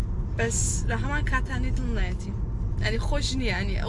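Speech, mostly a woman talking, over the steady low rumble of road noise inside a moving car's cabin.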